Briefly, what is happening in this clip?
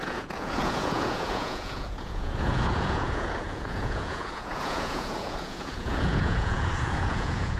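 Skis carving and scraping over packed snow through a series of turns, each turn a swell of hiss, with wind rushing over the camera microphone.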